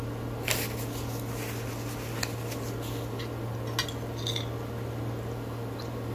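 Eating sounds: chewing, and a few short clicks of a fork and spoon against a plate as spaghetti is twirled, over a steady low hum.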